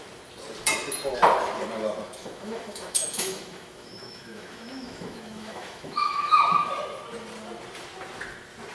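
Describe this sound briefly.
Dog in a weight-pull harness whining and yipping while it waits to pull.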